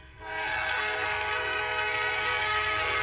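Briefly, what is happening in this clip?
Diesel freight locomotive's multi-note air horn sounding the grade-crossing signal.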